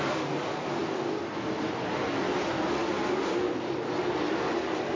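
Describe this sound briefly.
Race car engines running at speed on the track, loud and steady throughout.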